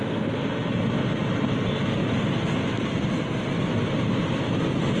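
Steady rush of wind and road noise from a moving vehicle, filling the microphone without a break.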